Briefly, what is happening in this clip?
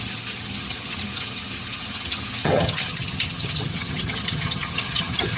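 Food frying in a stainless steel pan on the hob.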